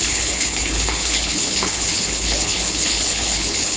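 Sliced onions sizzling and spattering in hot oil in a kadai: a steady loud hiss with faint pops.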